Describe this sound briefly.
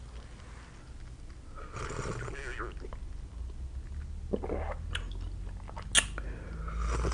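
Close-up mouth sounds of sipping tea from a lidded plastic cup and swallowing.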